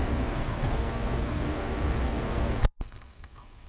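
Steady hiss of room tone with a few faint, sharp clicks. Near the end an edit cuts it off for an instant, and it resumes much quieter.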